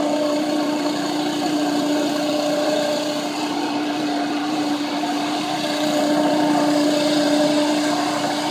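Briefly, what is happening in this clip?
Eliet BL450 walk-behind leaf blower running steadily, its engine and fan giving a loud, constant drone with a steady tone over a rush of air.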